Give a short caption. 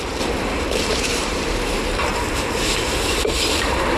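Rustling and crackling of a plastic rubbish bag and dry leaves underfoot while moving through undergrowth.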